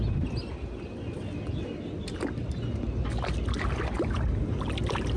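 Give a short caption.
Water splashing in short, irregular bursts over a low steady rumble, as she rinses sand off or moves through water.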